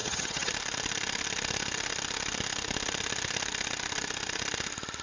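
Film projector running: a steady, rapid mechanical clatter over a hiss, dropping slightly in level about four and a half seconds in.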